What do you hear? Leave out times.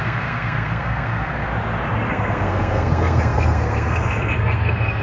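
Road traffic passing along the roadside over a low steady rumble.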